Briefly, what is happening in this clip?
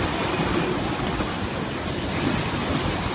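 Train passing.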